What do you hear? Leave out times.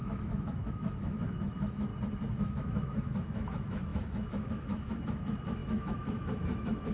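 Narrow-gauge steam locomotives working hard toward the listener, their rapid exhaust chuffs growing steadily louder as the doubleheaded train approaches.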